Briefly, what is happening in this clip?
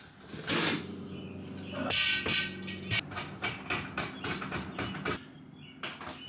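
Aluminium extrusion rail knocking and clanking against a plywood wall as it is positioned and fastened by hand: a run of irregular knocks and clicks.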